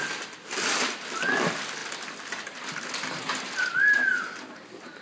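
Cardboard boxes and packaging rustling and crinkling as football helmets are unboxed, with a few short high squeaky tones, the longest rising and falling about four seconds in.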